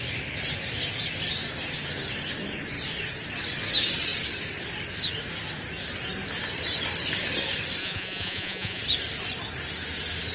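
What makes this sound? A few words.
small birds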